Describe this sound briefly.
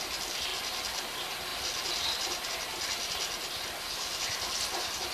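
Aquarium filter running, a faint steady fizzing hiss of water and small bubbles.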